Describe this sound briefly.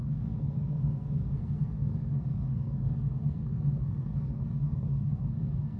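A steady low hum, with a few faint clicks and taps scattered through it.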